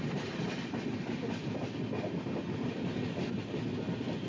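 Passenger train running along the track: a steady rumble with the wheels clattering irregularly over rail joints.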